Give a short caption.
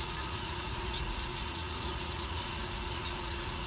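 Nestling birds begging with a rapid run of very high-pitched chirps, the sound of chicks being fed by a parent.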